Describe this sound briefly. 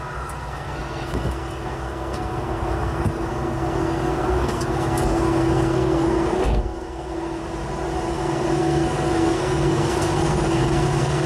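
Norfolk Southern intermodal freight train approaching: a steady drone from the locomotives grows louder.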